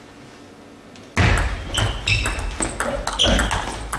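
Table tennis rally: the celluloid ball clicking sharply off the bats and table in quick succession, over a low rumble of the hall. It starts after about a second and a half of near silence.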